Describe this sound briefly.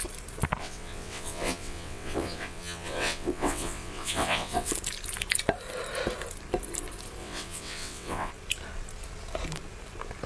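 Close-miked eating of saucy spicy instant fire noodles.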